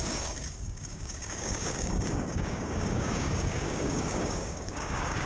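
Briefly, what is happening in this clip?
Wind buffeting the microphone of a camera carried by a skier going downhill at speed, over the steady hiss of skis sliding on packed snow.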